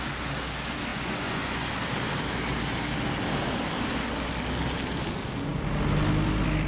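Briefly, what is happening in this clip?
Road traffic noise.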